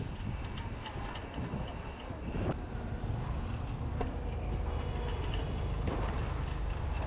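Wind rushing over a bike-mounted camera microphone and road rumble from a mountain bike being ridden along a street, with scattered clicks and rattles from the bike.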